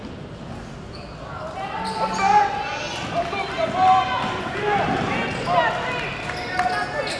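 A basketball bouncing on a gym floor among the voices of players and spectators, which grow louder about one and a half seconds in.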